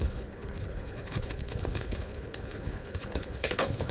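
Plastic-and-tape wrapping on a small box crackling and rustling as it is handled close up, then a small cutter blade scraping and slicing through the wrapping in a few louder strokes near the end.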